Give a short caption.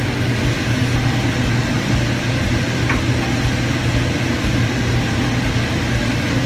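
Steady low hum and hiss of a kitchen stove while a pan of tomato sauce simmers on the gas hob.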